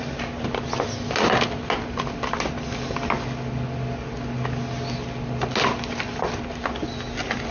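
A small taped gift bag being handled and the tape picked and pulled open: scattered soft rustles and clicks, with two sharper crackles about one and a half seconds in and near six seconds, over a faint steady hum.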